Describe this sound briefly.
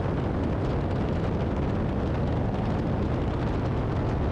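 Biplane in flight: engine and propeller running steadily, mixed with wind rushing over a tail-mounted camera's microphone, with no change in level throughout.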